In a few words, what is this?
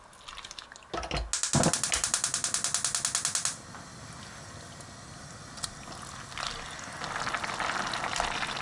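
simmering stew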